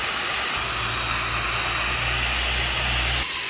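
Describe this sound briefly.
Steady airy hiss of a homemade hot air gun's 24 V blower fan pushing air through the heated soldering-iron barrel.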